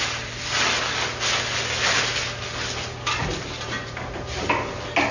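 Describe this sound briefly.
Plastic bags rustling and crinkling in short, irregular rustles as they are handled and packed.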